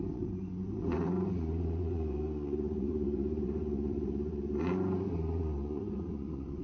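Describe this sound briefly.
Modified Subaru Impreza WRX's flat-four engine idling steadily.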